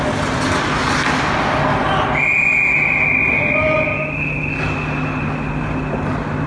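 Referee's whistle: one long, steady blast that starts sharply about two seconds in and trails off over the next two seconds, over a steady background of rink noise. A single short knock comes shortly before it.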